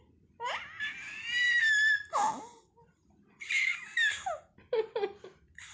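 A baby squealing and laughing: a long high-pitched squeal in the first half, then short choppy bursts of laughter.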